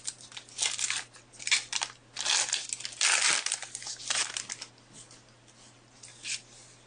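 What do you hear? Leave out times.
Plastic packaging crinkling and tearing in a dense run of irregular bursts.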